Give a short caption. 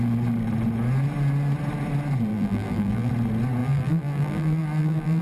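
A KTM 250 SX two-stroke single-cylinder engine in a crosskart, heard onboard at racing revs. The engine pitch drops sharply several times, about five, and climbs back up each time.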